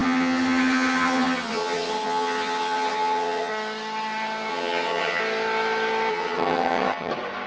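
VW Golf Mk2 hill-climb race car's engine running hard at high, nearly steady revs, with a brief dip in pitch about one and a half seconds in. Near the end the engine note breaks up and cuts out as the engine fails and blows smoke, and the sound starts to fade.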